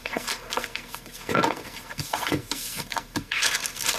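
Paper sticker sheets being handled and laid down: irregular rustles and light taps of paper, with a longer sliding rustle near the end.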